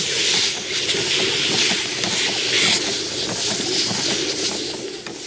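Garden sprayer wand hissing steadily as it mists strawberry leaves, with small ticks of droplets. The hiss fades near the end and then cuts off abruptly.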